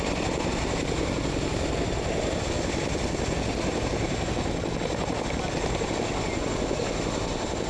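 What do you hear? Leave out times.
Boeing CH-47 Chinook tandem-rotor helicopter running loud and steady, its rotor beat continuous.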